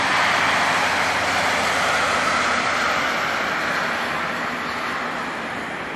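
Jet engines of a Boeing 767-300ER airliner as it touches down, heard as a steady rush that eases off slightly over the last couple of seconds.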